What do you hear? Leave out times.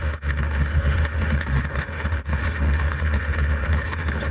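Iceboat running fast over rough ice: a loud, steady rumble and hiss from the runners on the ice and the rushing wind, picked up by a camera fixed to the hull's bow.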